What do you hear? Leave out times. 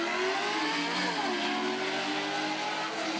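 Two Quick Eight drag cars, one of them a Corvette, accelerating hard down the strip side by side at full throttle. Their engine pitch climbs, drops back and climbs again a few times.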